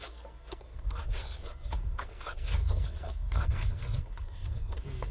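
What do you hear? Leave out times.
Chewing and lip-smacking while eating roasted chicken by hand: many irregular wet clicks and meat tearing.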